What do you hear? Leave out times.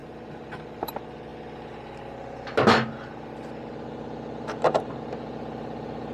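A power drill spinning a socket on an extension runs steadily.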